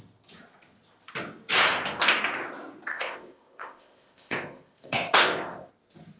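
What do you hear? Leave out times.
Table football (foosball) table in play: irregular sharp knocks and clacks of the ball and rods against the plastic figures and table walls.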